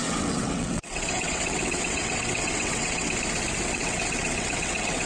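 A vehicle engine running steadily, with a quick, even high-pitched pulsing over it. The sound drops out for an instant about a second in.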